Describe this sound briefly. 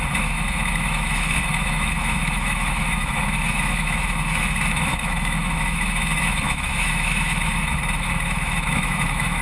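1993 Road King motorcycle's engine running steadily at cruising speed, under an even rush of road and wind noise.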